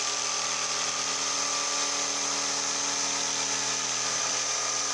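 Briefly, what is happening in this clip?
Dongcheng corded electric jigsaw running steadily as its reciprocating blade cuts a curve through a wooden panel: a steady motor hum over the noise of the blade sawing wood.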